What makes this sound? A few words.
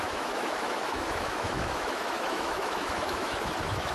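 stream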